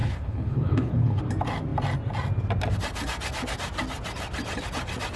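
Fresh coconut meat grated by hand on a metal box grater: a quick, continuous run of rasping strokes.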